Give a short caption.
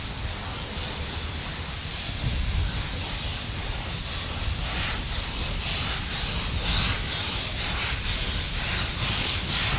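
Harz narrow-gauge 2-10-2T steam tank locomotive starting away with its train: a steady hiss of steam from the open cylinder drain cocks.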